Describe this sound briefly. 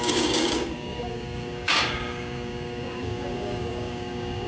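Arc welder laying short tack welds on a steel tube frame.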